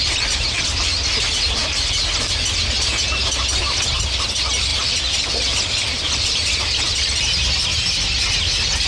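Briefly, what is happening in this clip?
Many small birds chirping and twittering at once in a dense, unbroken chorus, over a steady low rumble.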